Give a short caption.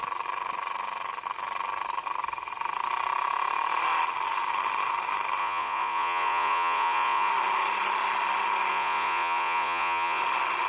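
Small 3D-printed Pelton water turbine spinning on a garden-hose jet, with a stepper motor as its generator.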